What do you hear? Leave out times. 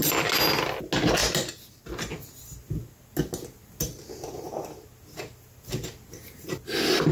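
Hand-assembly handling noise: a hex key and M5 screws being worked to fasten a plastic idler to an aluminium extrusion, with scattered metal clicks, clinks and scrapes between quiet gaps.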